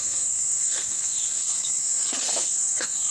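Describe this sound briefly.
A steady, high-pitched drone of forest insects, faint overall, broken by short rustles and snaps of leaves and twigs several times as someone moves through the undergrowth.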